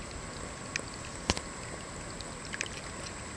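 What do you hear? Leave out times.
Ceramic pet drinking fountain: a thin stream of water trickling from the spout into the glazed bowl, with scattered small ticks.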